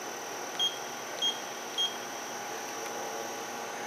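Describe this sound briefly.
Kia Turn 15 CNC turning center's control panel giving short, high beeps as keys are pressed, singly and in quick runs, over the machine's steady electrical hum.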